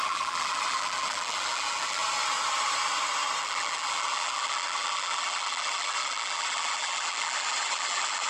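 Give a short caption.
Sound-decoder recording of a German V200 diesel-hydraulic engine playing through the small speaker of a model Class 42 Warship locomotive as it runs along the track: a steady diesel engine drone without breaks, mixed with the whir and clatter of the running model.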